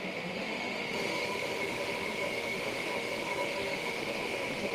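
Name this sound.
hammer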